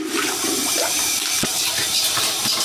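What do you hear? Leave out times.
A toilet flushing.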